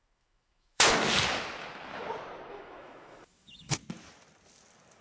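A single rifle shot cracks about a second in and its echo trails off over about two seconds. A shorter sharp crack follows near the four-second mark.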